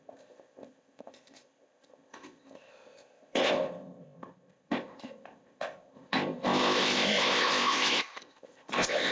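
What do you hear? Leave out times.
Handheld power tool run in short bursts on the bus's sheet-metal body.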